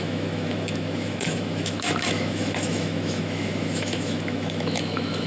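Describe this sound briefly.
Scattered light clicks and taps from the plastic body of a solderless breadboard being handled and turned in the hands, about eight in all and irregular, over a low steady hum.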